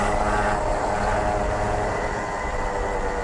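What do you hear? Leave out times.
Racing kart engine heard onboard, its note falling and rising over and over as the kart lifts and accelerates through the corners.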